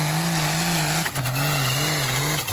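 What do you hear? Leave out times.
Ford 9600 diesel tractor pulling a sled at full throttle.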